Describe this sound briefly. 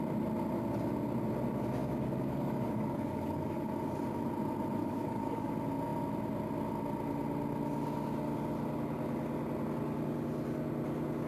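Setra S415NF city bus's diesel engine running.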